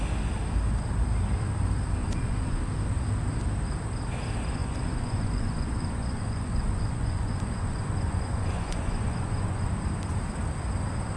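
Insects trilling steadily at a high pitch, with a low, uneven wind rumble on the microphone. Faint breaths through the mouth come and go during a slow breathing exercise.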